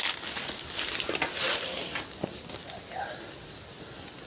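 A steady high-pitched insect drone, with a few crunches of footsteps on dry leaf litter.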